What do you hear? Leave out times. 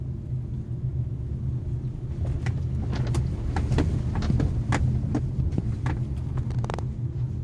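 Car driving on a rough dirt road, heard from inside the cabin: a steady low engine and tyre rumble.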